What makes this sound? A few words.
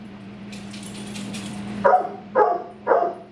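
dog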